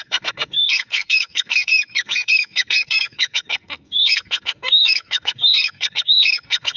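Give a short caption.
Grey francolin calling.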